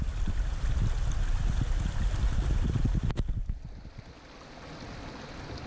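Wind buffeting the microphone as low, gusty rumble, cutting off abruptly about three seconds in to a quieter stretch of outdoor noise before building again.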